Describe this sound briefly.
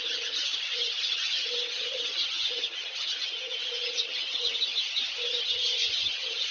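Dense chorus of birds chirping.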